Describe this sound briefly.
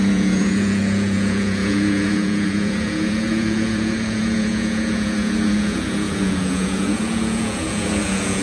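Light Limited Superstock pulling tractor's diesel engine running flat out under the load of the weight sled, a loud high-rev drone.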